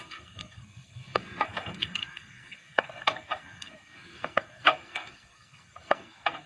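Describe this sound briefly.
Irregular metallic clicks and clinks of a 10 mm ring spanner working a nut on a motorcycle gear-shift lever, tightened a little at a time.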